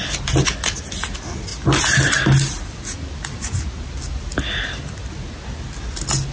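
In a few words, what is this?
paper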